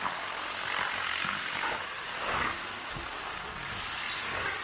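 Pressure washer lance blasting water against stone walls and paving: a steady hiss and spatter that changes in tone as the jet is moved across the stone, over the low drone of the machine's engine.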